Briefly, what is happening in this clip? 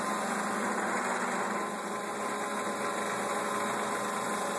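CNC wood lathe turning a baseball bat blank: a steady motor hum with the dense rasp of the cutter shaving wood.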